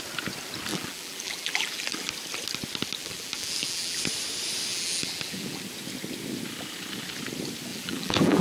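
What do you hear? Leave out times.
Kayak paddling on a fast river: water dripping and trickling off the paddle blades in scattered small drips and splashes over a faint steady rush of moving water.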